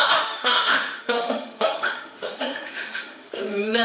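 People laughing in short, choppy bursts while tasting a snack. Near the end a drawn-out vocal sound starts and slides down in pitch.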